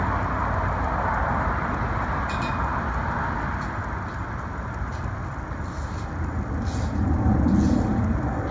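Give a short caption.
Steady outdoor background rumble like distant road traffic.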